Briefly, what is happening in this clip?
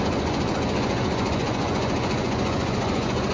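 Computerized multi-head embroidery machines running, their needles stitching rapidly in a steady mechanical clatter.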